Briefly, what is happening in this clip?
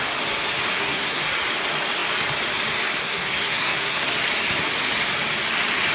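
LBSC Heilan Lassie 3.5-inch gauge coal-fired live steam locomotive running steadily at speed along the track: a fast, even chuffing and rattle that keeps on without a break.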